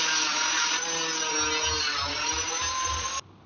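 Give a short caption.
Handheld electric power tool running at speed while cutting a WPC fluted panel.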